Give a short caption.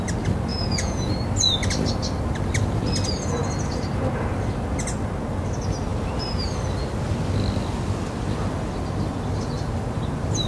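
Hummingbirds chirping: short, high chip notes, many sliding downward, scattered through.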